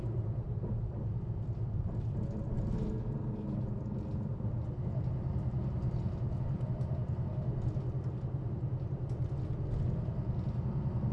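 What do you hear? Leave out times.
1998 MAN NG 313 articulated bus's diesel engine running steadily, heard from on board, with a low rumble throughout.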